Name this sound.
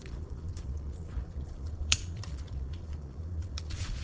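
goat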